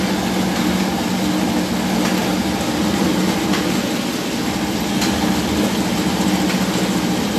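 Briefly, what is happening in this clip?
Commercial masala grinding mill running steadily while dried bay leaves are hand-fed into its hopper: a loud, even mechanical drone with scattered clicks and rattles from the leaves being crushed.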